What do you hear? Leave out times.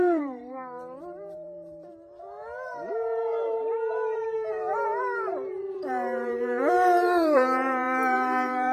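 Wolves howling.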